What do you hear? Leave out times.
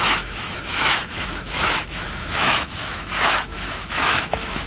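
A whole black pomfret rubbed back and forth against grass by hand to clean its skin.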